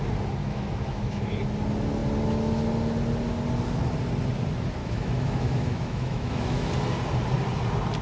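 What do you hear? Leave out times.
Porsche Boxster 986S's 3.2-litre flat-six engine heard from inside the cabin while driving. It climbs in pitch several times as the car accelerates and settles or drops back in between.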